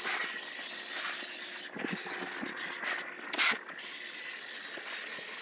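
Aerosol can of bed bug insecticide spraying in a steady hiss, broken by a few short spurts around the middle and ending just before the close.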